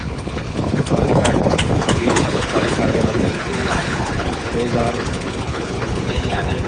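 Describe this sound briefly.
People talking in the background over a low, steady engine rumble.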